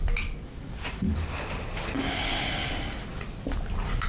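Mussel shells clicking against each other and the glass bowl as hands pick them out of sauce, with wet handling noises between the clicks.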